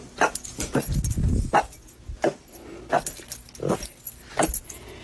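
Boston terrier barking: about eight short barks at uneven gaps of half a second to a second, stopping about four and a half seconds in.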